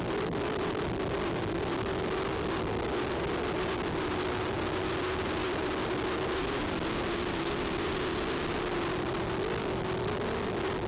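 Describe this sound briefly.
Dirt short-track racing motorcycles running hard around the track: a loud, steady engine drone that wavers a little in pitch and never lets up.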